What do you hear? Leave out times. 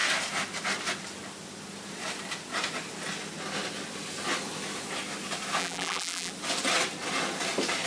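Young kittens scuffling and wrestling in a fabric-lined cat bed.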